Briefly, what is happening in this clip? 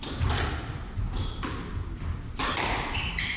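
A squash rally: the ball cracks off rackets and the court walls in quick, irregular shots, echoing in the hall, with short high squeaks of court shoes on the wooden floor between them.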